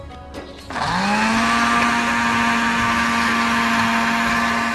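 Electric blender grinding a green chutney of green chillies, coriander, mint, water and lemon juice. The motor starts about a second in, spins up quickly and runs with a steady hum.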